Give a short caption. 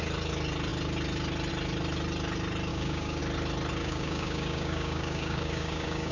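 Motorized outrigger boat's engine running steadily under way, over a hiss of wind and water.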